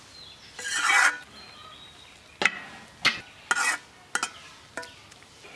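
Metal ladle stirring and scraping cooking lentils in a metal kadai: a long scrape about half a second in, then five sharp clacks of the ladle against the pan spaced about half a second apart.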